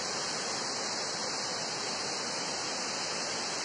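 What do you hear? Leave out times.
Shaki waterfall pouring over its rock face: a steady, unbroken rush of falling water.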